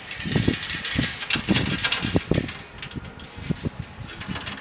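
Sheet-metal panels being handled, with irregular knocks, clatter and rustling, busiest in the first three seconds and sparser after.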